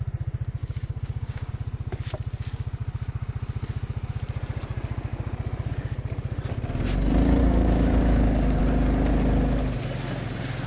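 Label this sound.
ATV engine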